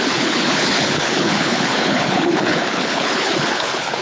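Ocean surf breaking and washing up a sandy beach, a steady rushing wash, with one brief louder note about halfway through.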